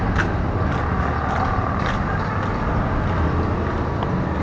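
Street traffic noise with a steady low rumble of motor engines, picked up by an action camera's built-in microphone while walking. Soft regular knocks come about every half second, in step with walking.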